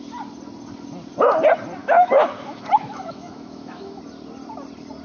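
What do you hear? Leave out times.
Hunting dog barking.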